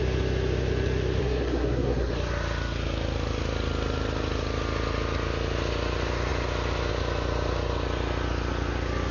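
Offroad-modified lawn tractor's small engine running steadily as the tractor is driven, a dense, even engine note with rapid firing pulses.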